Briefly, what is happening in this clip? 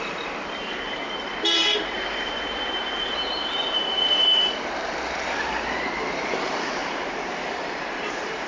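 Street traffic noise, a steady wash of engines and road noise.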